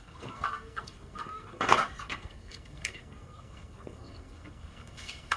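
Scattered short farmyard chicken clucks and bird chirps, with the clank of steel bowls being handled; the loudest sharp sound comes about two seconds in.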